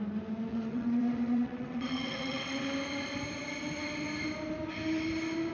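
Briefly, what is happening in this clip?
Berlin S-Bahn class 485 electric train pulling away, its traction motors whining and rising steadily in pitch as it gathers speed, over rumbling wheel and rail noise.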